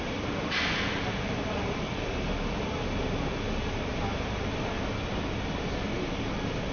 "Terrace_at_sunset_wth string quartet in background in the time of COVID19" Soundscape
Chapter XXXVI of Ascolto il tuo cuore, città. I listen to your heart, city
Tuesday April 7th 2020. Fixed position on an internal terrace at San Salvario district Turin, three weeks after emergency disposition due to the epidemic of COVID19.
Start at 7:46 p.m. end at 8:21 p.m. duration of recording 34'43'', sunset time at 8:04.